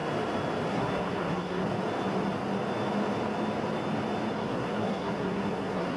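Steady hum and rushing of a London Underground 1972 Stock train standing at the platform with its doors open, with a faint, steady high whine running through it.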